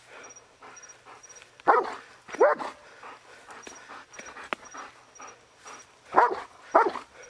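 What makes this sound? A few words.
dog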